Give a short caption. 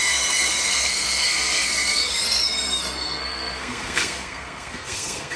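Wagons of a railway work train rolling slowly past, their wheels squealing in a shrill, many-toned screech over a low rumble.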